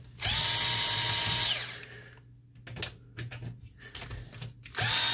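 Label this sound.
electric screwdriver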